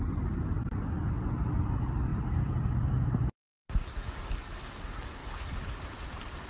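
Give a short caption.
Wind rumbling steadily on the phone's microphone.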